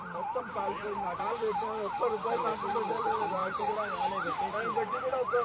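Emergency vehicle siren on a fast yelp, its pitch sweeping up and down about two and a half times a second, loud over the voices of a crowd.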